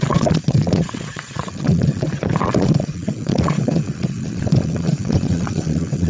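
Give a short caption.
Chromag Rootdown steel hardtail mountain bike descending a dry dirt trail: tyres rumbling over the ground, with the bike rattling and knocking over bumps and wind on the microphone.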